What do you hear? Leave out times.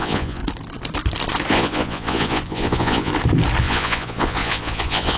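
Foil trading-card pack wrappers crinkling and tearing as packs are ripped open and handled, in uneven crackling bursts.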